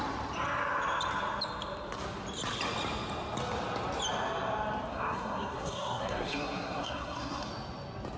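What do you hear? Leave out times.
Badminton doubles rally: sharp racket strikes on the shuttlecock and short squeaks of shoes on the court floor, echoing in a large hall over a background of distant voices.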